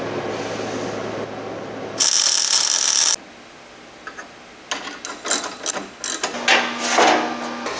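Ratchet wrench clicking in quick, irregular strokes as a bolt on a bandsaw bracket is worked. About two seconds in there is a loud, second-long burst of hiss.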